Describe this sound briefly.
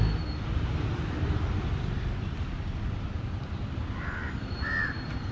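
Road traffic passing close by: engines rumbling steadily over tyre noise.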